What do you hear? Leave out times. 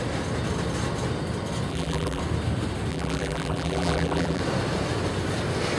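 A pair of diesel freight locomotives running under power and moving slowly along the track.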